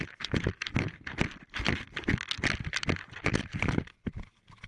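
German shepherd eating from a bowl with its muzzle right against the camera: a fast run of crunches and knocks, about four a second, that stops shortly before the end.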